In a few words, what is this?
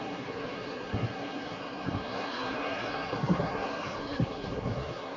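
jet engine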